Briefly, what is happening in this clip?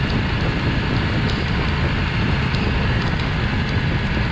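Yamaha Ténéré 700's parallel-twin engine running steadily under way, mixed with wind and tyre noise on a gravel road.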